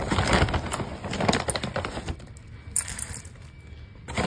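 Dry cat kibble clicking and crunching as a young cat eats from a metal bowl, a quick run of small sharp clicks that quietens for a second or two and picks up again near the end.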